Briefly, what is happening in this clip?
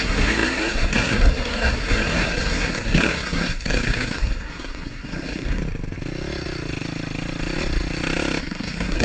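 Dirt bike engine running and revving up and down as the bike is ridden over rough ground, with frequent knocks and rattles from the bike over the bumps.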